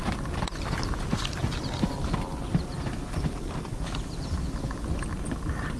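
Hoofbeats of a Welsh Cob trotting on sand footing, a series of dull irregular thuds that grow fainter as the horse moves away across the arena. A single sharp click about half a second in stands out above them.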